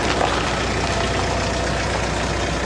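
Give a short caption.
A dual-cab pickup's engine running as the vehicle manoeuvres and drives slowly past close by, growing steadily louder.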